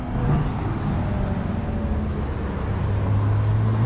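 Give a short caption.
Ferrari 458's naturally aspirated V8 accelerating hard, the revs climbing in several rising sweeps with gear changes between them, with steadier stretches of engine note between the pulls.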